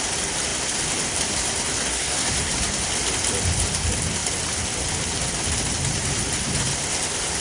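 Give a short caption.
Heavy thunderstorm rain falling steadily, with low rumbles of thunder swelling up a few times.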